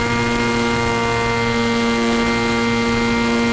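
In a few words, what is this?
RC plane motor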